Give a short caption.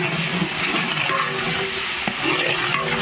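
Green coriander, mint and green chilli paste frying in hot oil with onions in a large metal pot: a steady sizzle, while a metal ladle stirs and scrapes the pot in repeated strokes.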